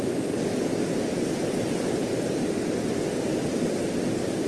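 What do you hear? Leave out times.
River water rushing over rocky rapids, a steady even rush that does not change.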